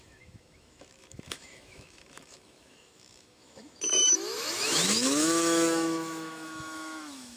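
Radio-controlled model aeroplane's motor and propeller. About three and a half seconds in it speeds up with a rising whine, holds at a steady buzz, then drops to a lower steady pitch near the end as it is throttled back. Before that there are only faint ticks.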